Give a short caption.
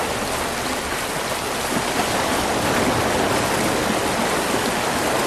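Steady rushing of sea water, waves and wash, slowly fading.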